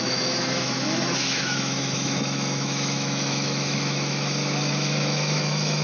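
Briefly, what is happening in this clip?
Diesel Mercedes saloon's engine held at steady revs.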